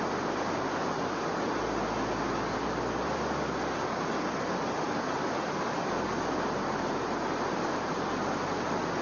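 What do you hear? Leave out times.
Waterfall: a loud, steady rush of falling water.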